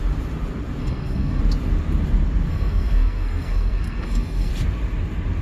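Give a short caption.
Car driving along a town road.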